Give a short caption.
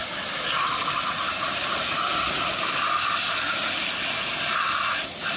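Garden hose spray nozzle jetting water onto a plastic toy truck and into a plastic basket.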